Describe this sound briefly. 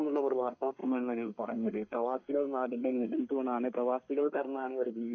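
Only speech: one person talking steadily over a telephone line, with the thin, narrow sound of a phone call.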